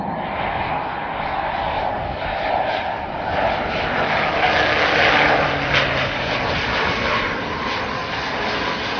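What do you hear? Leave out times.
Pilatus PC-12 NGX single-engine turboprop touching down and rolling out along the runway.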